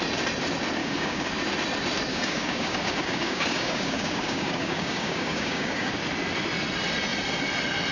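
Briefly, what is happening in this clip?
Freight cars of a CSX local train, covered hoppers and boxcars, rolling steadily past at close range, their wheels running over the rails with a faint high wheel squeal at times.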